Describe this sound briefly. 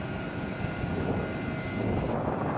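Jet airliner engines at takeoff thrust: a steady, loud roar with high whining fan tones over it.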